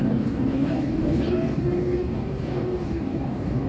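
Tram running along street rails, heard from inside the car: a steady low rumble, with a faint hum that rises slightly in pitch and fades near the end.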